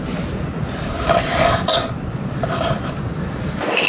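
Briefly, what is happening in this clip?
Kitchen knife slicing a raw fish fillet on a plastic cutting board: soft scraping cuts.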